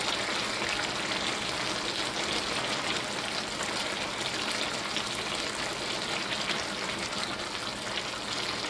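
Shrimp in tomato sauce sizzling and bubbling in a cast-iron skillet, a steady crackling hiss, as a wooden spoon stirs them through the simmering sauce.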